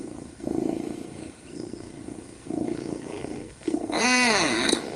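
Kitten purring faintly in even waves, each about a second long. About four seconds in, a short, louder call rises and falls in pitch over the purring.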